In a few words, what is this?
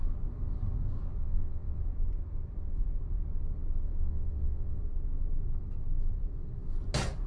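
car mirror impact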